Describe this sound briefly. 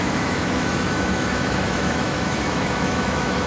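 Steady machine hum of a running industrial horizontal baler, carrying several steady tones. A short noisy burst.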